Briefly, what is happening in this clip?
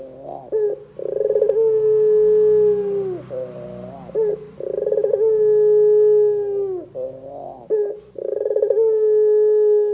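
Barbary dove (puter) calling.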